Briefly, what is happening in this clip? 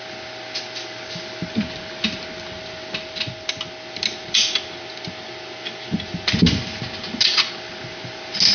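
Hand tool clicking and clinking on metal at irregular intervals as the connecting rod bolts inside an opened Briggs & Stratton 17 HP engine are worked loose, over a faint steady hum.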